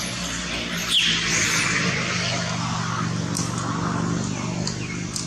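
Outdoor ambience with a steady low engine-like hum. A single short, high, falling squeak comes about half a second in, and a few faint clicks follow later.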